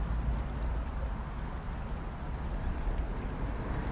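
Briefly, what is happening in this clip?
Steady rush of a shallow river running over rocks, under a constant low rumble.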